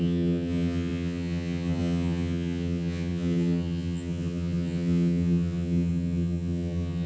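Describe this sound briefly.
Motorcycle engine running while riding slowly in dense traffic.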